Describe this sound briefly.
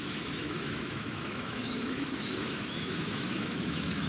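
Outdoor ambience: a steady low rumble that slowly grows louder, with a few faint bird chirps high above it.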